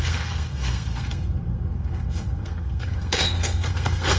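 Kitchen handling sounds: one sharp knock about three seconds in, with a short ring, followed by a few lighter clicks, over a low steady hum.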